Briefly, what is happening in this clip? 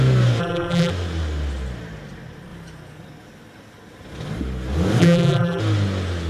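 2014 Mazda3 i's 2.0-litre Skyactiv-G four-cylinder free-revving while parked, heard from inside the cabin.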